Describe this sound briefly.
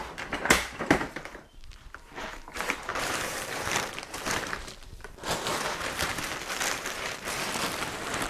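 Plastic wrapping rustling and crinkling as red plastic-bagged boiler insulation jackets are stuffed around a plastic fermenting bucket in a wooden box.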